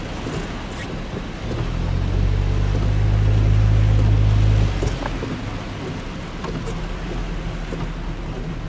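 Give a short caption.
Rain hitting a car's windshield, heard from inside the cabin over the low rumble of the car on a wet road.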